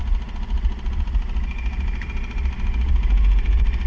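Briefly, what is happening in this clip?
Small Mercury outboard motor on an inflatable dinghy running at low speed, under a heavy rumble of wind on the microphone.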